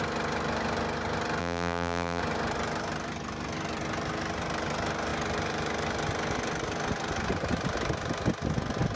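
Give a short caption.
Perkins 1104C-44 four-cylinder diesel engine of a JCB 212S backhoe idling steadily. It is running again now that the weak electric fuel lift pump, which could not hold prime, has been replaced.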